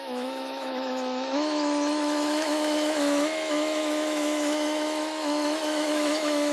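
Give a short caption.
John Deere 450B crawler bulldozer's diesel engine running steadily under load while the dozer shoves brush and stumps.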